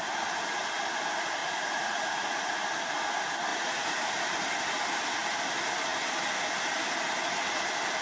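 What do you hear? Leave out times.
Hair dryer switched on, running steadily with a loud rush of air and a whining motor.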